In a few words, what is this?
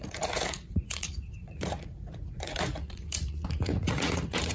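stationery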